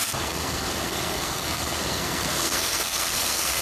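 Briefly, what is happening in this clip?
Chopped onion.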